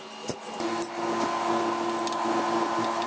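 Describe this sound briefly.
Two sharp knocks.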